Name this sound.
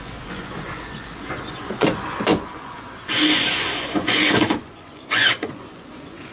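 cordless drill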